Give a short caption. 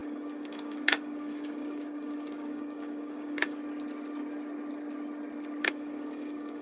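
Eating sounds while he eats raw fruit and vegetables.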